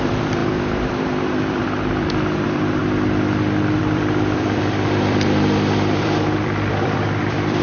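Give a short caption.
Bulk carrier's diesel engine running with a steady low drone as the ship passes.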